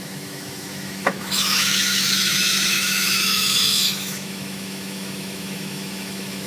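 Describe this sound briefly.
Pneumatic automatic tool changer on a CNC router's 12 HP HSD spindle, changing tools.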